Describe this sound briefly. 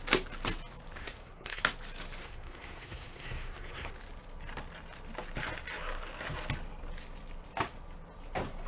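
Foil trading-card packs crinkling and rustling as they are handled and stacked, with a few sharp knocks as packs and a card box are set down on the table.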